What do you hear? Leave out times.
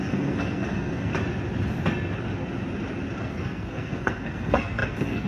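A WDM3A diesel locomotive runs past.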